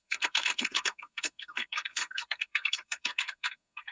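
Typing on a computer keyboard: a quick, irregular run of key clicks that starts just after the beginning and stops shortly before the end.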